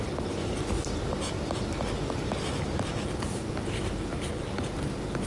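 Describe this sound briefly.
A stylus writing on a tablet's glass screen.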